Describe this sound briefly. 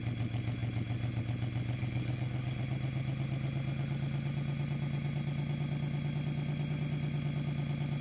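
Slingshot dragster's engine running at idle right beside the onboard microphone, with a rapid, even pulse.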